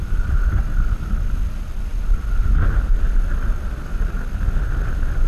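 Airplane flying overhead: a steady engine drone with a low rumble, weakening near the end.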